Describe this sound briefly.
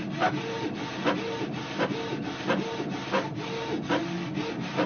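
Canon PIXMA MG2525 inkjet printer printing a page: a steady mechanical whir from the print head moving back and forth and the sheet feeding out.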